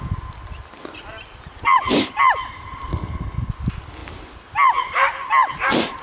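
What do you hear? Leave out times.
A dog yipping in short, high-pitched barks that come in clusters.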